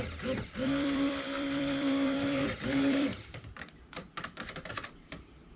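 Immersion stick blender running in a bucket of cold-process soap batter, a steady motor hum as it emulsifies the oils, lye solution, egg and cream. The motor briefly lets off and picks up again twice, then is switched off about three seconds in, leaving a few light clicks and knocks.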